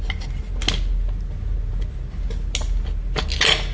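Light metal clicks and scrapes of a pin spanner working the flange nut of an angle grinder to loosen its grinding disc, with a louder scrape about three and a half seconds in.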